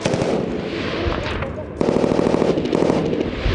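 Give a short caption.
Belt-fed light machine gun firing repeated bursts of automatic fire, each a rapid string of shots. Most bursts are short.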